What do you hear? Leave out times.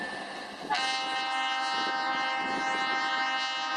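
A rail maintenance-of-way track machine rolls along the rails with a noisy rumble and clatter.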